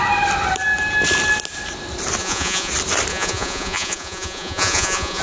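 A rooster crowing: one long call of about two seconds at the start, and another beginning near the end. In between, footsteps in dry leaf litter with a few sharp snaps.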